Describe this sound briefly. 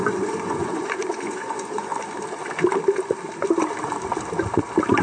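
Scuba regulator breathing heard underwater.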